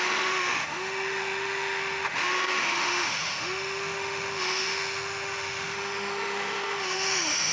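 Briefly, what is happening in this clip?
Electric gear motors of a Huina remote-control excavator whining as the boom, arm and bucket move.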